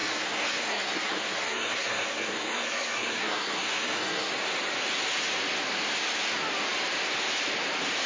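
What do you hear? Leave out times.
Steady rushing of a speeding motorboat's churning wake, with wind on the microphone.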